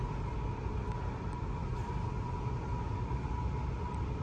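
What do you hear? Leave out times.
Steady low rumble of shop machinery with a thin, constant whine over it and a few faint ticks.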